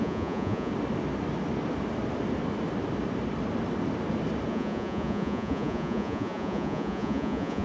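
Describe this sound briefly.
Steady rumble and rush of wind and sea aboard a cruise ship under way.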